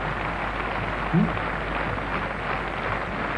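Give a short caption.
Large audience applauding, thick crackling clapping mixed with a murmur of voices.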